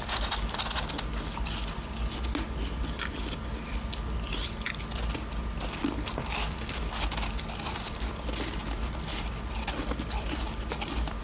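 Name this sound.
ice chewing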